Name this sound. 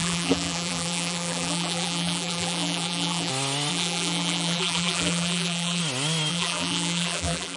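chainsaw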